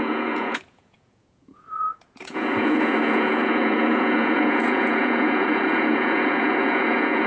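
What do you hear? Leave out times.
Grundig CBH 2000 CB radio's speaker putting out steady received static with a few steady tones.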